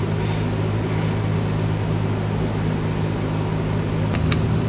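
Steady low mechanical hum of machinery running in the shop, with a deeper tone joining in near the end and a couple of faint clicks.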